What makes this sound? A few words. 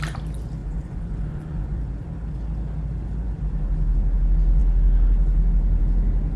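water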